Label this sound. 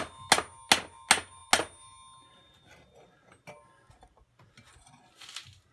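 hammer on anvil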